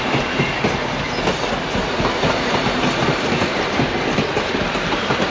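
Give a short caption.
Victorian Railways T-class diesel locomotive approaching on an upgrade.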